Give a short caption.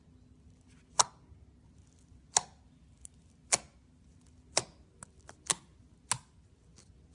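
Fingers poking and pressing clear blue slime in a plastic tub, giving about ten sharp popping clicks at irregular intervals.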